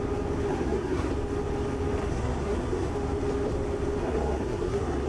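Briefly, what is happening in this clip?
Kashima Railway diesel railcar running at speed, heard from inside the car: a steady engine drone with a constant hum and a low rumble underneath.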